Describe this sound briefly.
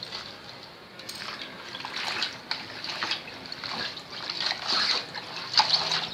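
Hands swishing leafy greens in a tub of water and lifting them out into a steel colander: irregular splashing and dripping.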